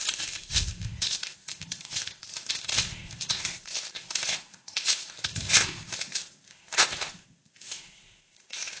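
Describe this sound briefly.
Foil trading-card pack wrapper being crinkled and torn open, with a quick run of crackling and rustling.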